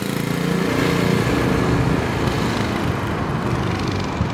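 Minibike's small engine running under throttle as it rides off, its pitch climbing in the first second or two, then growing fainter as it pulls away.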